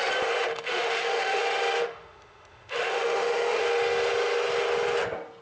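The motor of a sawmill's powered log loader runs with a steady whine as the loader arms lift a log onto the mill bed, in two runs of about two to three seconds with a short stop between them.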